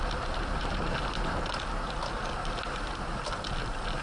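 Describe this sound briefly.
Toyota Tundra pickup driving on a rough gravel dirt road, heard from inside the cab: a steady low rumble of tyres and engine.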